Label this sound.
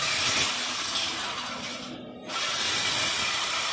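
power tool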